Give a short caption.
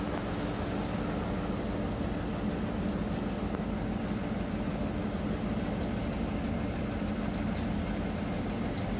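Steady low hum of a 1993 YuMZ-T2 trolleybus's onboard machinery, heard from inside the cabin while it stands at a stop.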